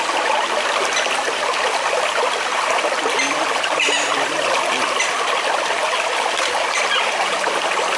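Steady rushing noise of running water, like a stream, with a few short, high chirps scattered through it.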